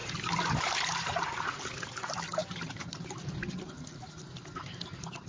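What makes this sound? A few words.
water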